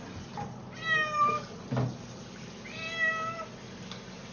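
Domestic cat meowing twice in protest at being handled for a bath, each meow about half a second long. The first meow falls slightly in pitch at its end. A single soft thump falls between the two meows.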